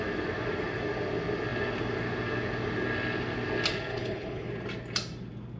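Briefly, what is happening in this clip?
Electric drill running steadily as it bores through a metal plate.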